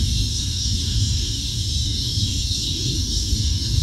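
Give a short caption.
Forest ambience: a steady high insect chorus over a low rumble.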